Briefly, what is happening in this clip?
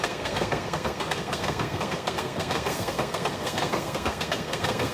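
JR Freight EF210 'Momotaro' electric locomotive approaching and passing.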